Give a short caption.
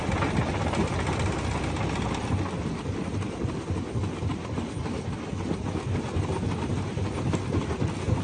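Rock crusher machine crushing stones: a continuous heavy rumble and a dense clatter of rock breaking.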